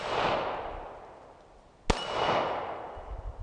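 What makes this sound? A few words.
pistol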